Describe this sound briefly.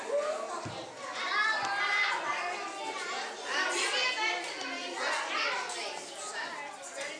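A crowd of children chattering and calling out together, many overlapping voices in a large hall.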